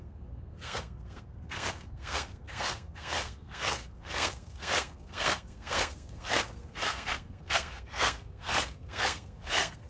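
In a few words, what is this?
winnowing basket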